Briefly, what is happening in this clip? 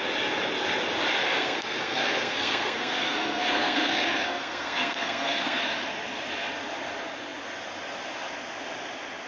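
Airbus A350's Rolls-Royce Trent XWB twin jet engines at takeoff power as the airliner climbs out.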